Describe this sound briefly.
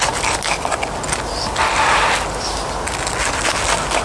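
Irregular rustling, crunching and sharp clicks from someone moving about and handling things by a campfire.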